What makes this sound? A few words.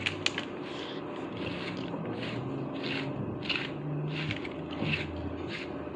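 dog brushing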